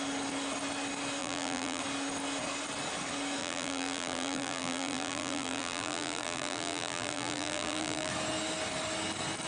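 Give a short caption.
Electric hand mixer running steadily, its beaters whisking chocolate sponge-cake batter in a glass bowl.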